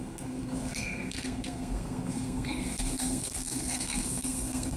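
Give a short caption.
Scattered rustles, clicks and light taps of sand-art supplies being handled: paper and plastic packets, with a steady low hum underneath.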